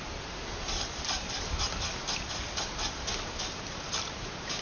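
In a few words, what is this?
kayak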